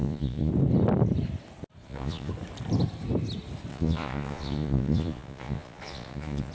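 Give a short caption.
Outdoor ambience picked up by a phone microphone.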